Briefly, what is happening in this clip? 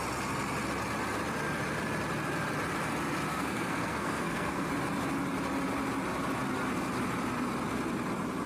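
Sinotruk Howo three-axle dump trucks, their heavy diesel engines running steadily as the trucks move slowly across a gravel yard.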